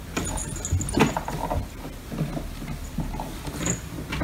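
Two American Shorthair cats play-fighting on a carpeted cat tree: faint, irregular thumps and scuffles of paws and bodies on the platforms, the loudest knock about a second in.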